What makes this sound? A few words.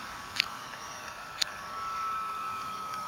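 RC airplane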